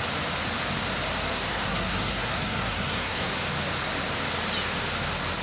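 Steady hissing background noise with a few faint ticks; no cat sounds stand out.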